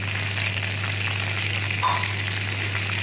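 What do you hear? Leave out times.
Curry leaves sizzling and crackling in hot oil in a kadai, a steady frying hiss at the tempering stage, with a couple of short sharp pops. A low steady hum runs underneath.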